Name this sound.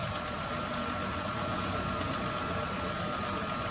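motor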